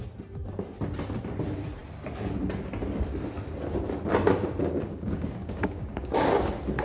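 Cardboard box being handled and tipped over: flaps scraping and rustling, with louder scraping about four and a half seconds in and again near the end, the last with a low thud.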